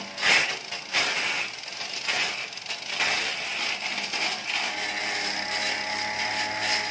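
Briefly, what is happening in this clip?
Small engine-driven wood chipper running and chipping branches: repeated sharp cracks and crunches of wood being cut over the steady drone of its engine.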